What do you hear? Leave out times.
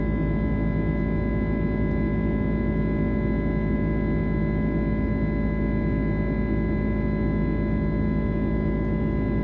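Steady jet cabin noise of a Boeing 767-300ER climbing out after takeoff: the General Electric CF6-80C2 engines' even hum with several steady tones over a rushing airflow, unchanging throughout.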